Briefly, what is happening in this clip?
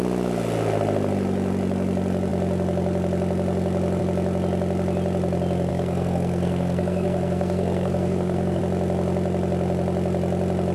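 Hyundai Genesis Coupe's turbocharged 2.0-litre four-cylinder, through a Turboxs RS turboback single-exit exhaust, just fired on a cold start.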